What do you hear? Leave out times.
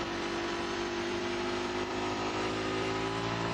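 Sport motorcycle engine running under way at fairly steady revs, with wind noise, heard from an onboard camera on the bike.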